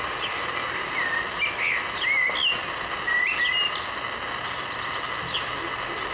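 A small bird singing: a phrase of short chirps and gliding notes from about a half to three and a half seconds in, with fainter single chirps before and after, over a steady outdoor hiss.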